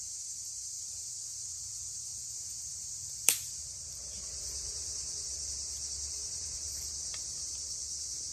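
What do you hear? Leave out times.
Steady high-pitched chirring of insects.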